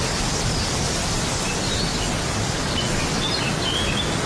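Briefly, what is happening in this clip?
Steady rustling hiss of a forest's leaves in the wind.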